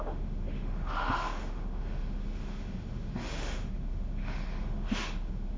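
A woman sipping from a mug and breathing through her nose: four short breathy puffs, the loudest about a second in and a sharp one near the end.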